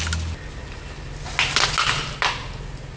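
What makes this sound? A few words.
tyre crushing objects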